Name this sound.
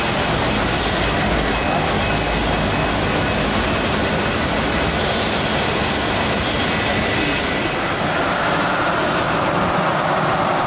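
jet engine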